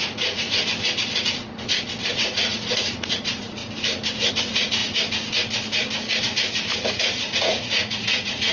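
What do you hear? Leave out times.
Airsoft BBs rattling into the loading hole of an airsoft claymore mine as it is filled by hand, in quick repeated bursts of rattling.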